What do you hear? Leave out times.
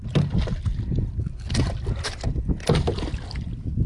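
A hooked gar thrashing at the surface beside a small boat's hull, a series of sharp splashes over a steady low wind rumble on the microphone.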